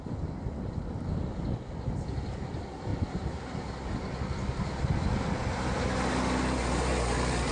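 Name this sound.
heavy vehicle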